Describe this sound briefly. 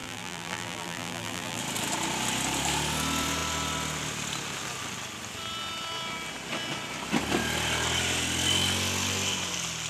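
Steady heavy rain hissing, with a motor vehicle passing close by.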